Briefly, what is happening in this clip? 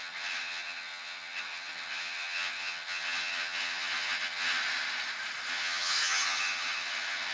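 Wind rushing over the microphone and mountain-bike tyres rolling on asphalt while riding along a paved road.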